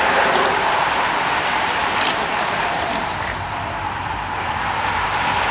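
A group of road bicycles passing: a steady hiss of tyres on asphalt with a few faint clicks, easing off slightly about two and a half seconds in.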